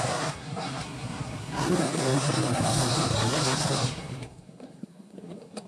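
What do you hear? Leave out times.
Small gasoline engine of a yard power tool running.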